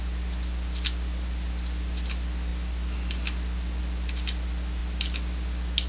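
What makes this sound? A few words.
computer mouse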